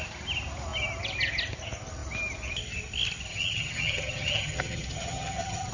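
Small birds chirping: short arched calls repeated a few times a second, over a faint steady high-pitched insect drone and a low rumble.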